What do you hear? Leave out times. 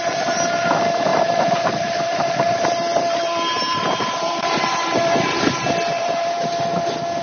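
Wood lathe running with a steady motor hum while a hand-held turning tool cuts into the spinning wooden blank, giving a continuous rough scraping as the shavings come off.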